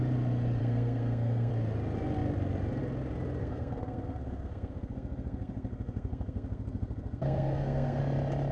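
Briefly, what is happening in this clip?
Yamaha Grizzly 600 ATV's single-cylinder four-stroke engine running under way, heard from the rider's seat.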